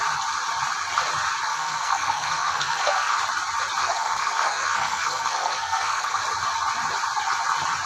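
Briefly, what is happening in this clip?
Water running steadily into a stone-lined soaking pool from an opened tap, a continuous rush, with faint small splashes of water now and then.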